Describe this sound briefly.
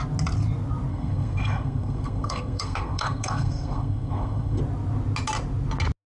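Spoon clicking and tapping against a plastic mixing bowl as ginger garlic paste is added to chicken legs, in short clusters of sharp clicks, over a steady low hum.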